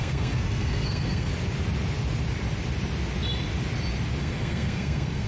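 A steady low rumble with a faint hiss over it, with no clear events or rhythm.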